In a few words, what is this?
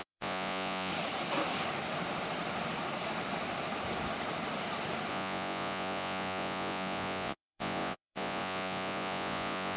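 recording hiss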